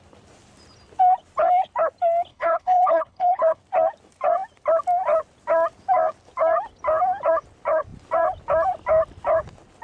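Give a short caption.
Beagle hounds baying on a rabbit or hare track.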